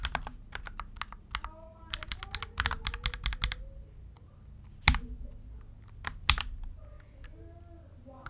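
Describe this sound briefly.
Mechanical keyboard with Gateron Oil King v2 linear switches being typed on in spurts of rapid keystrokes with short pauses between.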